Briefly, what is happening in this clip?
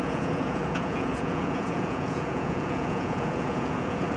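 Steady jet airliner cabin noise in cruise: the turbofan engines and rushing airflow heard from inside the cabin at a window seat by the wing, an even rushing noise with a faint steady hum.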